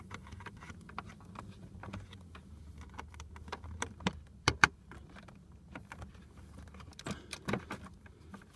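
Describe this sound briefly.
Scattered small metallic clicks, taps and rattles as a crimped 12-volt wire terminal is worked onto a fuse block's terminals by hand.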